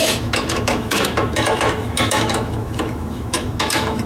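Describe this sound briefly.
Irregular sharp metallic clicks and clinks from a motorcycle clutch cable and its fittings being handled and fitted by hand.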